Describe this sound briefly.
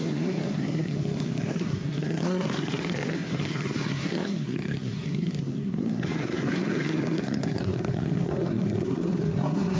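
Motorcycle engines running on a dirt grasstrack circuit, pitch rising and falling as the bikes rev and ease off.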